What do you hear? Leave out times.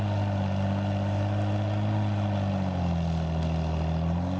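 Tigercat 635D grapple skidder's diesel engine running hard under load while dragging a grapple full of trees.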